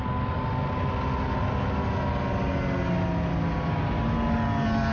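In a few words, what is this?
speedboat engine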